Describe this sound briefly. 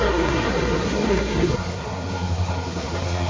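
Freight train diesel locomotives rumbling past.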